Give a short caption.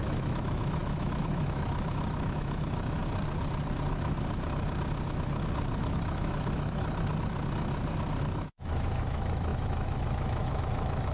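Steady running engine sound, like a heavy vehicle idling, with a low hum.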